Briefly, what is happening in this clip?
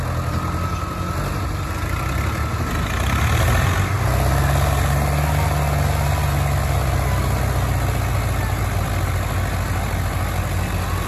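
Several tractor diesel engines running hard together under heavy load, pulling a sugarcane-laden trailer stuck in mud.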